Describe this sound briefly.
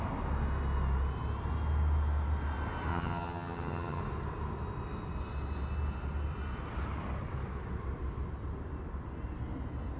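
Ducted 3.5-inch cinewhoop (GEPRC Cinelog 35) in flight, its motors and propellers whining and changing pitch with throttle.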